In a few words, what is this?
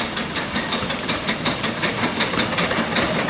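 steam train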